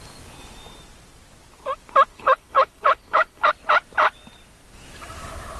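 Turkey yelping: a run of about nine loud yelps at roughly three a second, beginning softly about two seconds in and ending a little after four seconds, in the pattern of a hen turkey's yelp series.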